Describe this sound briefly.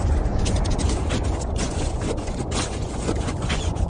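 A hand carving tool scratching lettering into packed snow in short, irregular strokes, over a low steady rumble.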